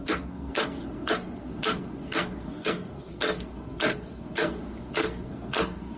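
Hammer tapping a homemade steel drift (a nut on a threaded rod through a socket and washers) to drive a new spigot bearing into the end of a Land Rover TD5 crankshaft. There are about thirteen sharp, light metallic taps, roughly two a second, stopping shortly before the end, as the bearing goes in smoothly.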